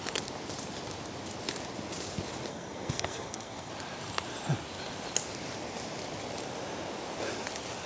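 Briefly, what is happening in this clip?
Footsteps of rubber wellington boots through dead leaves and twigs on a woodland floor, with scattered light cracks and crunches at an uneven pace.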